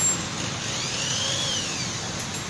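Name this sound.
electric drill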